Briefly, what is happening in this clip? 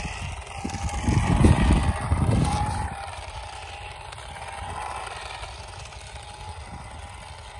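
Small remote-control toy car's electric motor whining as it drives on asphalt.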